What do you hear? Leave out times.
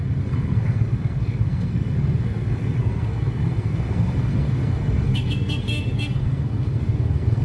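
Motorcycle engines running steadily in street traffic.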